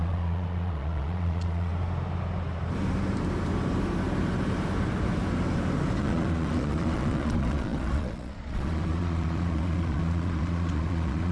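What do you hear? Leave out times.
Case crawler dozer's diesel engine running steadily under load while the machine works the trail.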